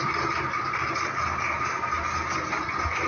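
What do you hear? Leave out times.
Indistinct voices in a small room over a steady hiss and a faint steady high tone.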